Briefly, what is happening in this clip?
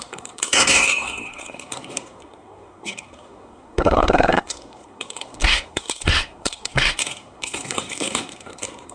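Hard plastic toy parts clicking and knocking as they are handled.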